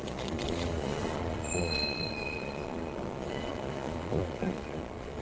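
Train hauled by a DE10 diesel locomotive moving slowly through a rail yard. Its wheels squeal in thin high tones about one and a half seconds in and again more faintly later, over a steady low rumble.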